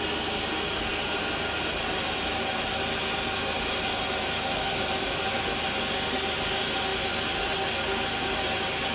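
LNER A4 Pacific steam locomotive Sir Nigel Gresley standing with steam escaping: a loud, steady hiss with a faint steady hum of tones beneath it.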